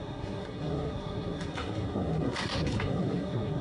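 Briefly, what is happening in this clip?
Cab of an ÖBB Taurus (Siemens ES64U2) electric locomotive running along the line.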